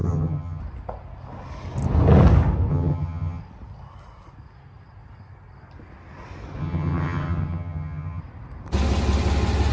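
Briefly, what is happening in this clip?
Two vehicles pass on the highway, each swelling and fading away.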